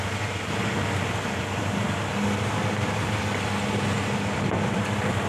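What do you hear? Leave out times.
A vehicle's engine and road noise heard from inside the cab while driving: a steady low hum.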